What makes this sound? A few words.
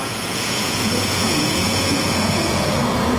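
train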